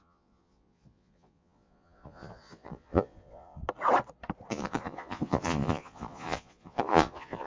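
Plastic shrink wrap on a trading-card box being cut open and pulled off, crinkling and crackling. It starts about one and a half seconds in and gets louder and denser towards the end. A single sharp knock comes at the very start.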